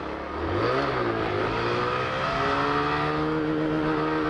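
Small Honda step-through motorcycle's engine accelerating: its pitch rises, dips briefly about a second in, climbs again, then holds steady at cruising speed over wind rush.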